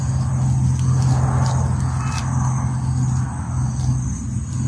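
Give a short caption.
Insects, crickets, keep up a steady high-pitched drone.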